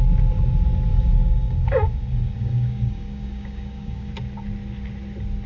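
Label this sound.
boat engine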